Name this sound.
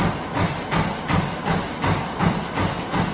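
treadmill footsteps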